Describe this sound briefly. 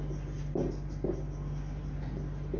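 Marker pen writing on a whiteboard.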